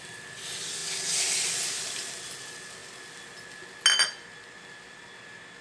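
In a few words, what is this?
sizzling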